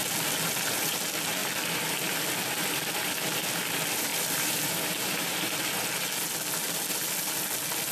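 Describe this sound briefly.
Water at a rolling boil in a stainless steel pot on a stove: a steady, faint bubbling.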